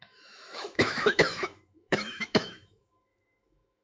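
A man coughing into his hand: a breath drawn in, then four coughs in two quick pairs about a second apart.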